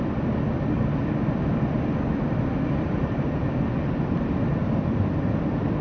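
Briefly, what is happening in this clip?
Steady low outdoor rumble.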